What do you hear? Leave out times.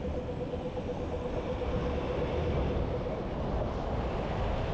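Busy city-street din: cars and a van passing at an intersection, with wind on the microphone.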